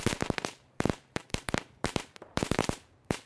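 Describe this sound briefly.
'Fury' ground firework crackling as it sprays sparks: rapid strings of sharp little pops in dense clusters, broken by short pauses.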